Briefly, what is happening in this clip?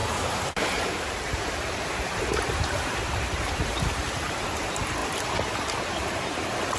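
Creek water running steadily.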